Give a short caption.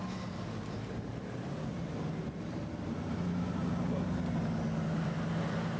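Bugatti Veyron's quad-turbocharged W16 engine running at low speed in city traffic.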